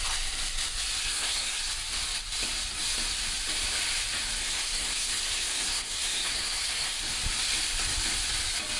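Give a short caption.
Chopped onions frying in hot oil and ghee in a kadhai, a steady sizzle, while a steel ladle stirs and scrapes through them, with a few short ringing clinks of the ladle against the pan.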